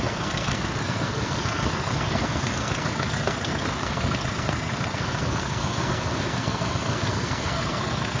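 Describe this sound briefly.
Diesel-hauled heritage train running steadily, heard from an open carriage window: a constant low drone of the diesel locomotive's engine blended with the train's running noise.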